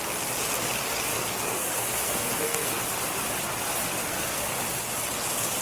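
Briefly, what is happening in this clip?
Steady rain falling on pavement and roofs, an even hiss of drops.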